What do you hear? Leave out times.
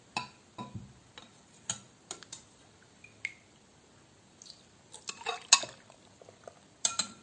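Whole cooked beets and pumpkin pieces being set into a glass blender jar: scattered soft knocks and clinks against the glass, about a dozen spread irregularly.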